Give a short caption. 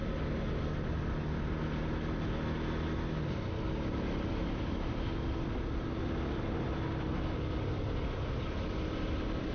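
Bajaj Pulsar NS200's single-cylinder engine running under way on a ridden motorcycle, over a steady rush of wind and road noise.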